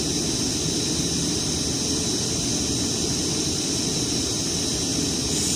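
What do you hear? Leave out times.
Long Island Rail Road electric passenger train standing at a station platform, its on-board equipment running with a steady hum and hiss.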